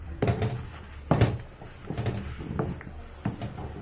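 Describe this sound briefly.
Wooden stirring stick (dabilo) knocking and scraping against the sides of a metal pot as thick finger-millet dhindo is stirred.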